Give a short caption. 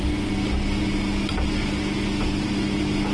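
Privileg Classic 30612 front-loading washing machine in its main wash: the drum motor hums steadily while the drum turns the sudsy load, with water sloshing and a few faint ticks.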